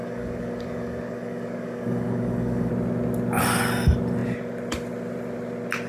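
Steady low room hum. About three seconds in there is a short breathy rush, then a thump as a plastic water bottle is put down on the table, and a light click near the end.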